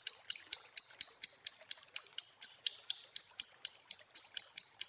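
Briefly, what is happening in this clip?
Lovebird ngekek.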